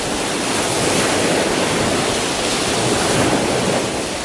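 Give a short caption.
Ocean surf crashing against a rocky shore in slow repeated surges, with wind buffeting the microphone.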